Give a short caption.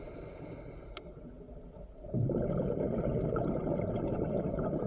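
A scuba diver breathing through a regulator underwater.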